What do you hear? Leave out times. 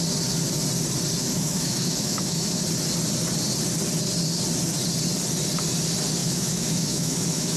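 Steady low hum with an even hiss above it, a constant background drone, with a few faint clicks scattered through.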